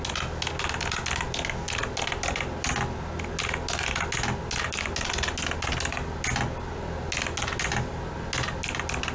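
Typing on a computer keyboard: irregular runs of quick keystrokes with short pauses between them, stopping shortly before the end.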